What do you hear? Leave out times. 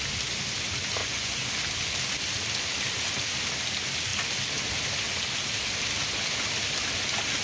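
Heavy wind-driven rain pouring down steadily in a severe storm, with runoff spilling off a roof edge.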